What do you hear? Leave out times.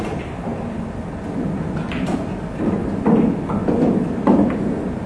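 Pool balls on a billiard table.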